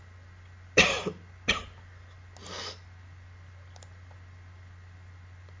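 A man coughing twice, about half a second in, then a softer throat-clearing sound, over a steady low hum.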